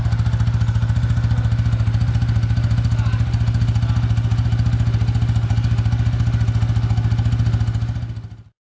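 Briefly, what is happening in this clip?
Modified Yamaha FZ150i single-cylinder engine, fitted with a 63 mm big-bore block, idling steadily with a fast even exhaust pulse.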